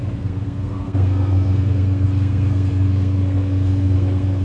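Steady low hum of ventilation fans or air conditioning, with a clear droning tone, stepping up louder about a second in.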